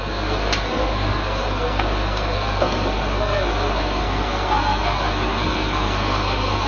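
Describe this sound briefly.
Steady low rumble of an idling vehicle engine, with people's voices faintly underneath.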